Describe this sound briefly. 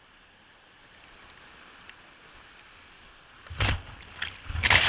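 Whitewater rapids rushing, faint and steady, under a paddling kayak.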